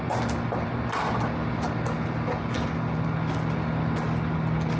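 A few light, sharp clicks and knocks from someone moving about and handling things, the loudest about a second in, over a faint steady low hum.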